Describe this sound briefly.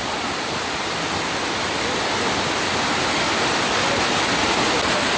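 Waterfall cascading over a sloping rock slab.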